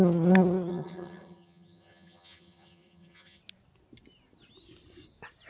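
A flying insect buzzing close past the microphone, loud for about a second and then fading away.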